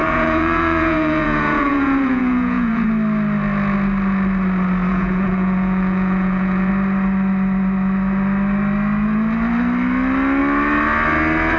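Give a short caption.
A 2008 Yamaha R6's 600 cc inline-four engine heard on board.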